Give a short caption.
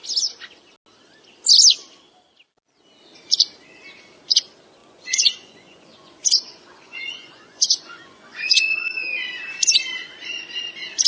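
Wagtail calls.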